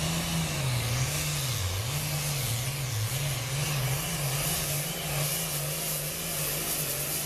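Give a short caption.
Super farm pulling tractor's diesel engine running at full throttle while dragging a weight-transfer sled.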